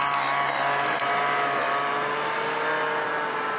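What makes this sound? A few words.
RC plane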